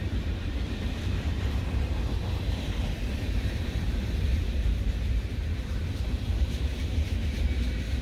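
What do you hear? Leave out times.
Cars of a mixed manifest freight train rolling past: steel wheels clacking over the rail joints over a steady low rumble.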